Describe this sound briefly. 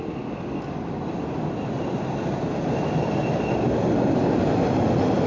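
MBTA Orange Line subway train approaching and running along the platform.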